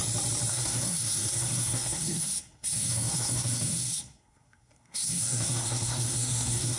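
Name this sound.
sewing machine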